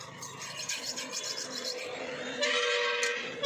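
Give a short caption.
Rubbing and scraping as a hanging goat carcass is skinned by hand.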